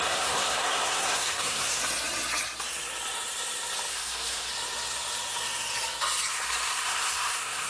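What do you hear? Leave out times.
Plasma cutter torch on a Crossfire Pro CNC table cutting metal plate: the steady, loud hiss of the air plasma arc.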